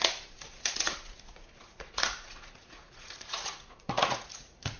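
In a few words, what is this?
foil wrapper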